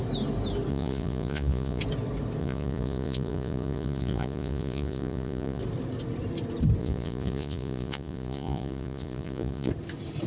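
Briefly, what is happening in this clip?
Car driving through town streets, a steady low rumble of engine and road noise heard from the car, with scattered light clicks and rattles.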